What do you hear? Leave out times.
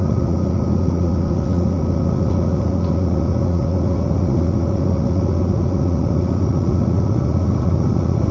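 Inside a Class 180 diesel multiple unit under way: a steady low drone from its underfloor Cummins diesel engines and the running gear, with a faint whine slowly rising in pitch as the train gathers speed.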